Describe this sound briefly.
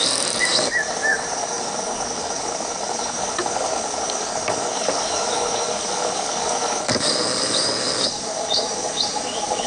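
Forest insects, such as crickets, chirping and droning steadily at a high pitch.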